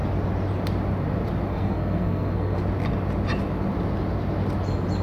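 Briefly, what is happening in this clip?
Near-quiet room tone.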